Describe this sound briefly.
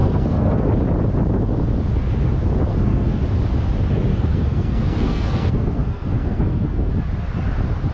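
Wind buffeting the microphone with a steady low rumble, over waves washing onto a beach.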